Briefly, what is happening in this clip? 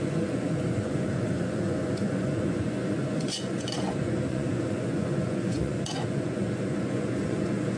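Radish cakes sizzling steadily in a nonstick frying pan.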